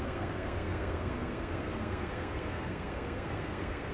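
Steady low rumble heard inside a CTrain light rail car.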